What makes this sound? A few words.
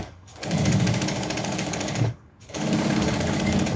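sewing machine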